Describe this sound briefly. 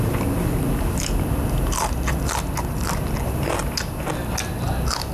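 Close-miked mouth sounds of a man eating: chewing and biting, with many short sharp crunches as he bites raw vegetables such as small green chillies.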